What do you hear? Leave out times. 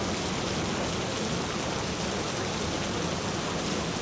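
Steady rain falling, an even dense hiss.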